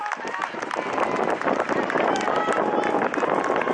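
Spectators at a baseball game talking and calling out at once, many overlapping voices.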